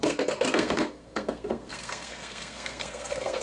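A glass coffee carafe knocks and clinks as it is set into a Mr. Coffee drip coffee maker. From about one and a half seconds in, water pours steadily from a plastic cup into the machine's reservoir.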